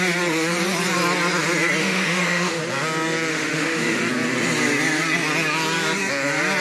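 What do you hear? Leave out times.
Several classic motocross dirt bikes racing, their engines revving up and down as the riders accelerate and shift. Overlapping engine notes keep rising and falling in pitch.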